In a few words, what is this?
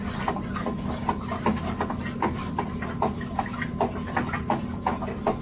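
spoon stirring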